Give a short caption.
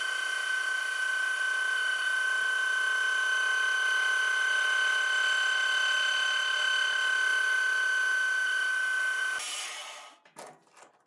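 Small metal lathe running with a steady whine while a knurling wheel presses a pattern into a steel rod.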